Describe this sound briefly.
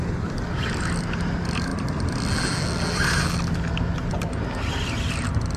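Steady low rumble of wind and water noise, with a faint steady hum through most of it.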